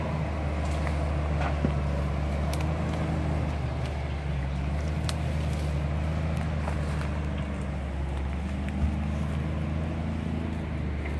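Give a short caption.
Diesel engine of a Timberjack forestry forwarder running steadily with a low hum.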